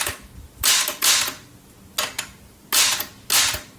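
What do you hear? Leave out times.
Typing slowly on a 1968 Sears typewriter, one finger pecking one key at a time.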